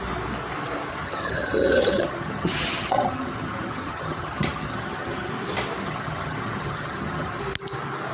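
Close-miked sounds after a drink of cold water: a short burp about one and a half seconds in, then a paper cup clicking down on a table. Scattered small ticks follow, and a heavy low thump near the end is the loudest sound.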